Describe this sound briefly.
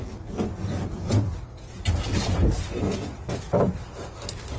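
Irregular knocks and clunks of a plastic wheeled garbage cart as its lid is flipped open.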